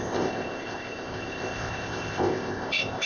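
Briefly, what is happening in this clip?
Street traffic with a tram passing.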